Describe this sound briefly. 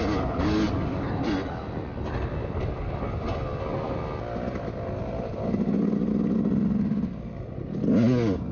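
Dirt bike engine being ridden hard, its revs rising and falling again and again. Sharp knocks and clatter from the bike come through as it runs over rough trail.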